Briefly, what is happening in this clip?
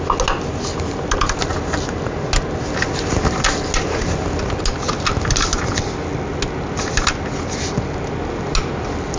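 Click-type torque wrench being worked on bolts set to 21 ft-lb: short runs of ratchet clicks, with single sharp clicks spread through as bolts reach torque.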